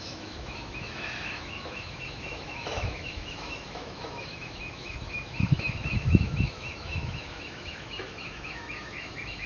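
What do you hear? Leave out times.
Outdoor natural ambience: a fast, pulsing high trill keeps repeating with short breaks, over a steady high hiss.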